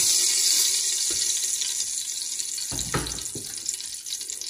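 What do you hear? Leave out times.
Olive oil and butter sizzling in a hot stainless-steel pot after searing beef short ribs.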